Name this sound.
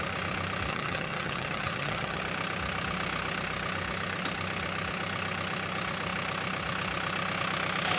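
tractor engine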